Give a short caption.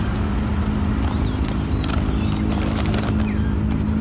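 Birds chirping in short rising and falling calls over a steady low motor hum, with scattered light clicks and rustles from handling a plastic bag of rice bran.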